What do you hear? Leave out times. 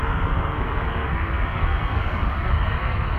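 Jet airliner landing.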